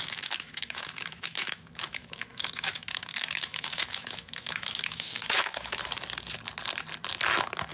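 Foil trading-card booster-pack wrapper being torn open and crinkled by hand: a dense run of irregular crackles and rustles, loudest just before seven and a half seconds in, with a short lull soon after.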